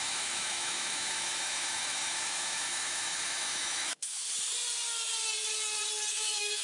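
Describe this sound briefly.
Bench-top bandsaw running and cutting pallet wood, a steady hum and hiss.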